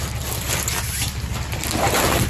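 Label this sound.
paper rustling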